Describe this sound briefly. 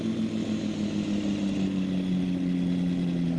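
Motorized hang glider (ultralight trike) engine running and coming closer, growing louder.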